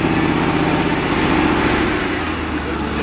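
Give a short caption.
Faun F2000C wheel loader's diesel engine running as the machine drives with a full bucket of sand.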